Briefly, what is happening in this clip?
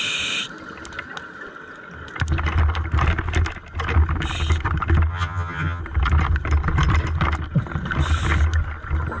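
Scuba regulator breathing heard underwater.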